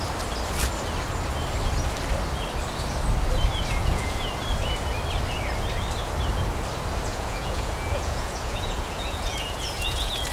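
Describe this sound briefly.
Small birds chirping over a steady outdoor hiss.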